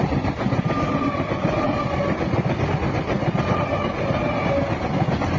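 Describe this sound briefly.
Passenger train passing a few feet away: a loud, steady rush of wheels and carriages on the rails.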